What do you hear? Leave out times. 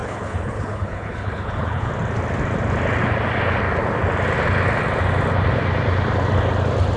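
Junkers Ju 52's three radial engines and propellers droning on a landing approach.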